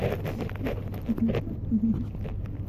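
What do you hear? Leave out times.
A cat eating poured cat food close to the microphone, an irregular run of small crunching clicks, over a steady low rumble.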